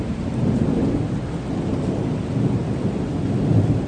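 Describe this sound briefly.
A long rolling thunder rumble over steady rain.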